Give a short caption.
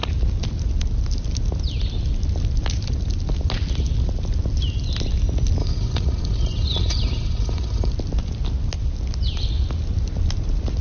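Wood fire crackling in a fireplace: a steady low rumble of the flames with scattered faint crackles and a few sharp pops.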